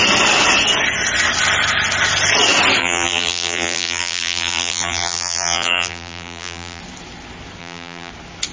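Water jetting from a pistol-grip garden hose spray nozzle, a steady hiss of spray hitting the trailer's side, cutting off sharply about six seconds in as the trigger is let go. A single sharp click near the end as the nozzle's setting dial is turned.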